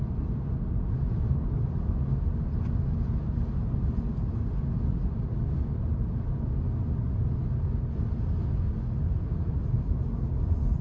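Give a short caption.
Road and wind noise inside a 2022 Honda Insight's cabin as it drives with the sunroof open: a steady low rumble.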